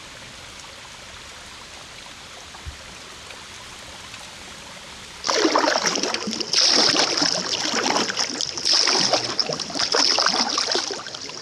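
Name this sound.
water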